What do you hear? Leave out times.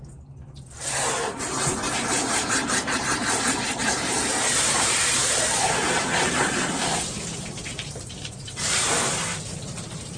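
Water from a garden hose spraying onto and into a freshly eviscerated chicken carcass on a stainless steel table.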